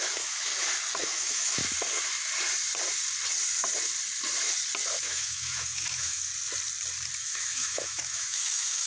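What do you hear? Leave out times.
Duck pieces in spice paste sizzling steadily in a metal pan.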